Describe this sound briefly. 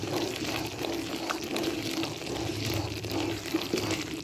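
Thick reduced milk in the final stage of becoming khoya bubbling faintly in a karahi while a wooden spatula stirs and scrapes it, with a few light clicks now and then.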